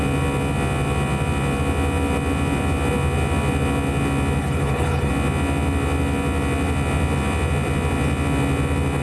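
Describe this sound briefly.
Steady cabin drone of an Airbus A320 in flight, heard inside the cabin by a window near the engine: a constant jet-engine and airflow hum with a deep low rumble and several steady tones above it.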